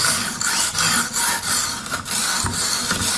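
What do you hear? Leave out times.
A 220-grit Edge Pro sharpening stone stroked back and forth along the blade edge of a Swiss Army knife.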